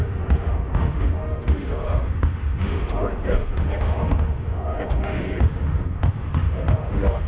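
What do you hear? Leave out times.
Basketballs bouncing on a gym's hardwood court: a steady run of irregular dull thumps and sharper knocks, with background voices.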